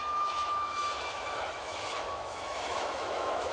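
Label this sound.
jet engine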